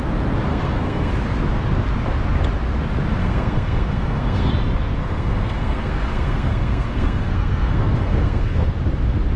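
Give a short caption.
Steady city street traffic rumble heard from a moving car.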